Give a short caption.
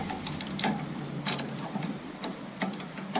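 Scattered sharp metal clicks and taps, irregularly spaced, as a bar tool is worked on the ring nut at the swivel head of an old cast-iron bench vise during reassembly.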